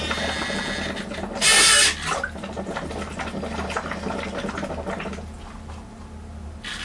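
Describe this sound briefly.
Homemade water-bottle ventilator cycling.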